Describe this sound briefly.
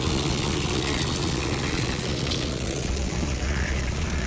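Water gushing from the outlet of a water tanker trailer onto a dirt road bed, a steady rushing splash.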